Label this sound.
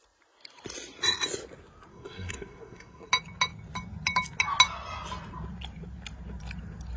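cutlery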